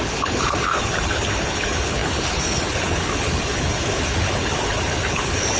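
A husky whines briefly, three short whines close together about half a second in, over a steady outdoor hiss.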